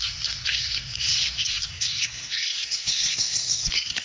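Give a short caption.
Several swallows twittering: many rapid, high chirps overlapping without a break.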